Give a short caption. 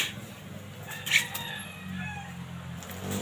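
Machete chopping into a sprouted coconut's fibrous husk.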